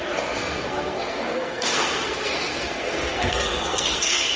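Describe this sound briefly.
Badminton rally.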